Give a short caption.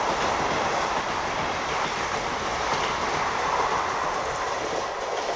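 Passenger train's horn sounding in several blasts as it approaches.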